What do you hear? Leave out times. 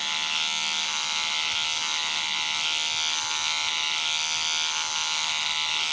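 Cordless electric beard trimmer buzzing steadily as it trims beard hair on the cheek and sideburn.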